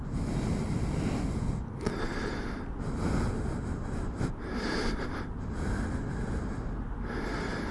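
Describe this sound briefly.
Wind buffeting the camera microphone: a rough rushing noise that rises and falls in gusts, with no engine note.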